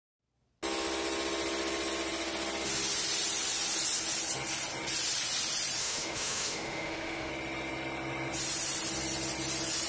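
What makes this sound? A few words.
compressed air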